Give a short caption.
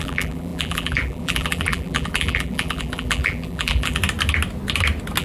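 Typing on an Eclipse FRL mechanical keyboard with a POM plate and Mekanisk Ultramarine switches: a fast, continuous clatter of keystrokes.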